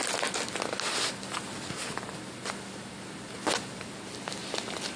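Plastic zip-top bag of ice crinkling, with the ice cubes inside clicking, as a cat noses it, in a flurry over the first second or so. One sharp, louder knock comes about three and a half seconds in.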